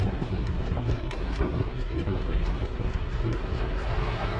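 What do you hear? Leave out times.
Wind rushing over a bicycle-mounted GoPro, with steady road rumble as the bike rides along.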